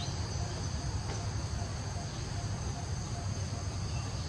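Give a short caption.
Forest ambience: a steady high insect drone with a few scattered bird chirps.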